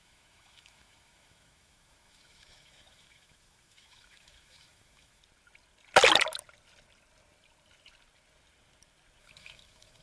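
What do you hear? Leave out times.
Sea water sloshing and splashing against an action camera's waterproof housing at the surface, muffled through the case.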